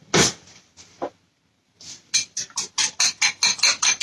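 A single knock, then a quick run of about a dozen light clicks, about four or five a second.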